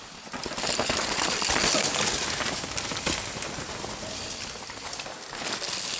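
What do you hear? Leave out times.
Mountain bike riding over a dirt and leaf-litter forest trail: tyres rolling on the ground with irregular rattles and clicks from the bike, rising and falling as the rider passes.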